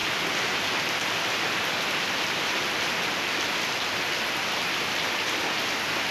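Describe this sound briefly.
Steady rain falling on wet concrete, an even hiss.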